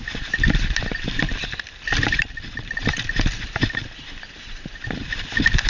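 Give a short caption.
Mountain bike rattling and knocking over a rough dirt trail at speed, with irregular jolts and a low rumble, as heard from a camera on the rider.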